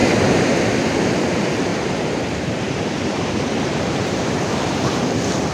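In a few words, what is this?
ocean waves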